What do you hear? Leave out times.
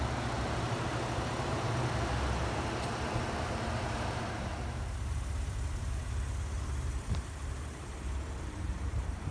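The 3.5-litre V6 of a 2012 Ford F-150 idling steadily.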